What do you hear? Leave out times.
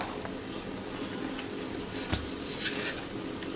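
A kitchen knife cuts through thick fried egg omelettes on a plastic tray. There are a few faint scattered clicks and scrapes as the blade presses through and meets the tray, over a low steady hum.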